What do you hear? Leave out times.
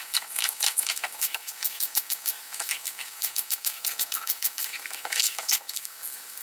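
Knife chopping bell peppers on a plastic cutting board: quick, repeated clicks of the blade striking the board, in runs with brief pauses.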